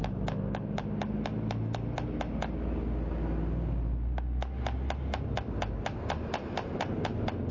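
Steel hammer pounding a bent part straight with rapid, even blows, about four a second, pausing briefly about two and a half seconds in before starting again.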